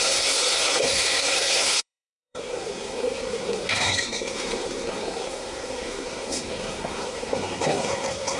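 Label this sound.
frying food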